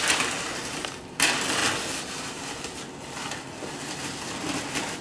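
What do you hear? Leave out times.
A crinkly gift bag and its wrapping rustling and crinkling as a child pulls and rummages at it, in several louder surges.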